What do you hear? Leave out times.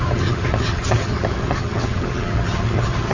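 Soft pastel stick scratching on paper in many short, quick strokes.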